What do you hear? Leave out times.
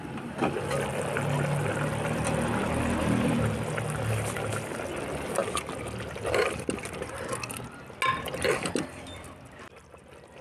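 Cooking sounds from a pot of broth on a wood fire: metal clinks and liquid splashing and pouring as chicken pieces are added to the pot.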